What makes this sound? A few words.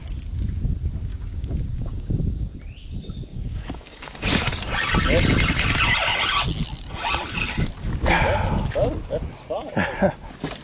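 fishing reel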